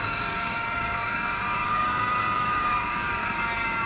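Desktop single-screw plastic extruder running steadily. Its VFD-controlled drive motor and gearbox give an even hum with several thin, high whining tones over it.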